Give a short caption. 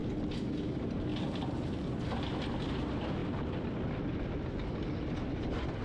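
Takeuchi TB2150 excavator running steadily while loading dirt, a constant engine drone with a steady hum, broken by a few short clanks and rattles.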